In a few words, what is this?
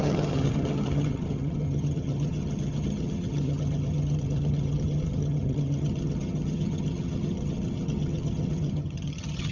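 engine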